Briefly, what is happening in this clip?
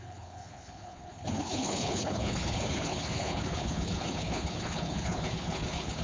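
1993 Volkswagen Kombi's air-cooled flat-four engine started: a short click.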